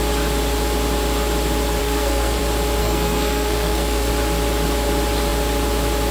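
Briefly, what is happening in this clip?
Steady hiss and electrical hum of background noise, with a few faint constant tones and nothing else sounding.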